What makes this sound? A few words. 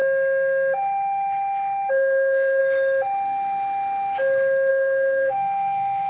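level crossing alarm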